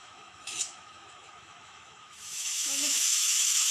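Two sharp cuts of a blade through a raw carrot in the first second. About two and a half seconds in, loud steady sizzling begins: carrot strips frying in hot oil in a wok.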